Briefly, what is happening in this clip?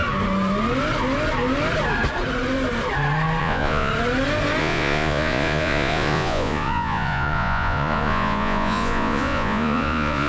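Nissan Skyline R33 drift car engine, on individual throttle bodies, revving up and down constantly under hard driving.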